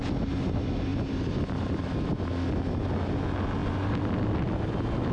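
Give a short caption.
Motorcycle engine running steadily at road speed.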